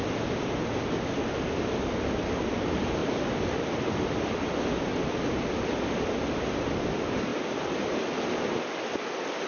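River water rushing steadily over a rocky drop into whitewater. Wind rumbles on the microphone at first and eases off about two-thirds of the way through.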